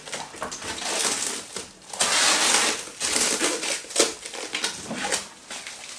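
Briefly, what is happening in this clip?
Plastic protective film crinkling and tearing as it is peeled off a washing machine's door glass, in irregular bursts.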